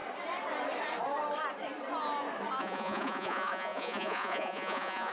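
People talking: continuous speech and chatter, with a faint steady hum underneath from about two and a half seconds in.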